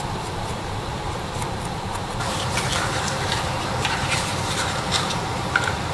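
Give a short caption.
A small paintbrush dabbing and scraping against a moulded plastic part, faint scattered ticks.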